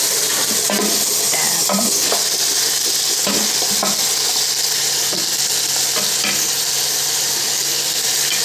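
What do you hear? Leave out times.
Chunks of mutton frying in a steel pot, sizzling steadily while being stirred and turned with a wooden spoon. Frequent short knocks of the spoon against the pot run through the sizzle.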